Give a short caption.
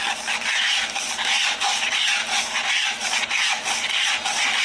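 Small wooden cylinder hand-sanded with 180-grit sandpaper.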